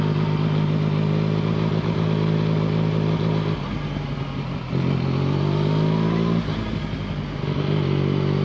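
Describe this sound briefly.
Motorcycle engine running at low road speed, holding a steady note.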